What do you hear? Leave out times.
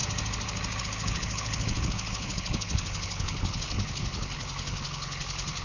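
A farm tractor's diesel engine running steadily as it pulls a fertilizer spreader, with a fast, even beat.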